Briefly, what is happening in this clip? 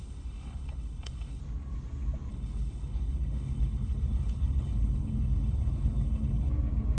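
A steady low rumble.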